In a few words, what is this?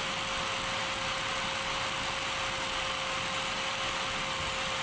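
angle grinder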